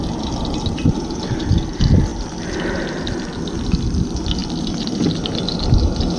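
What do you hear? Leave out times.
Pieces of yellow bullhead catfish frying in hot oil, a steady bubbling sizzle.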